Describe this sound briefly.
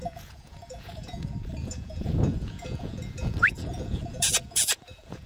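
Bells on a flock of sheep jingling steadily.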